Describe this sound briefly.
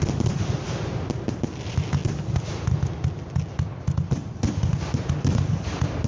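Fireworks finale fired from ground racks of mortar tubes.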